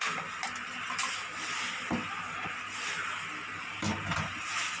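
Sharp plastic clicks and knocks from handling a toy drone's hard-plastic remote controller, a few scattered in the first two seconds and a louder knock about four seconds in as it is set down on the table.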